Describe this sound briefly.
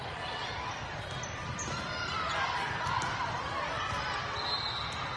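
Volleyball being played in a large, echoing hall.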